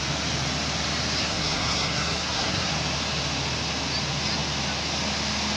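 Loud, steady rushing noise with a low hum underneath, unbroken throughout.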